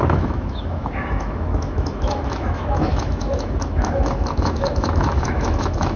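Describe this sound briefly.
Rapid light tapping as paint is dabbed onto a spray-paint painting with a small wad held in a gloved hand, texturing tree shapes.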